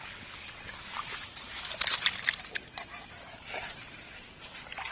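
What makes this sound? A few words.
dog splashing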